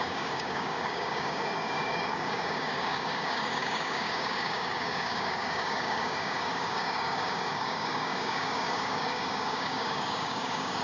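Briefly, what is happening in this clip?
New Holland CX 7.90 combine harvester running steadily during maize harvest, a dense mechanical din with a constant hum.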